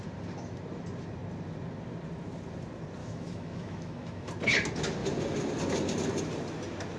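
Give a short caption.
C751C metro train humming steadily while stopped at the platform.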